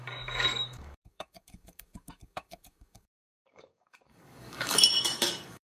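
Pomegranate arils tipped into an empty glass tumbler: a brief rush, then a run of small clicks as the seeds drop onto the glass. About four seconds in, a louder pour into the glass with a light ringing from the glass.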